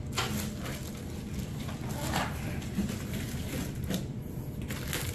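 Plastic wrap and paper packing rustling and crinkling as they are handled and pulled out of a glass aquarium, with a few sharper crackles.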